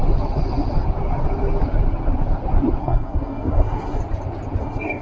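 Tram running through a tunnel, heard from the driver's cab: a steady low rumble of wheels on rails and running gear. A brief high tone sounds about four and a half seconds in.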